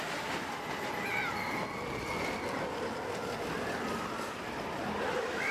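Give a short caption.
Expedition Everest roller coaster train running fast on its steel track, heard from on board: a steady loud rumble and rush of the wheels, with a high wheel squeal coming in at times.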